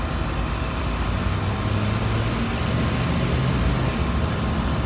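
Steady low background rumble, with a faint low hum that swells between about two and four seconds in.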